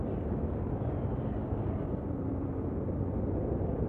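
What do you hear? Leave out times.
Road and wind rumble from driving in traffic close behind a Mercedes-Benz coach.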